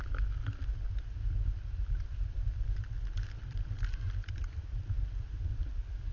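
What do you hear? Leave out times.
Steady low rumble of wind buffeting the microphone.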